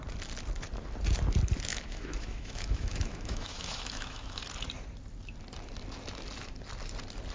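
Rustling, crinkling handling noise with scattered clicks and knocks, loudest about one and a half seconds in, as the displaced water is collected for weighing on a spring balance.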